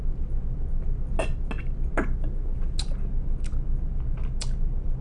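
Mouth sounds of a man drinking soda from a plastic bottle and tasting it: several sharp, separate gulps and lip smacks spread over a few seconds.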